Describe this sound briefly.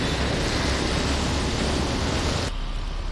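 Wind rush and road noise on a riding motorcycle's camera microphone, a dense hiss over a heavy low rumble.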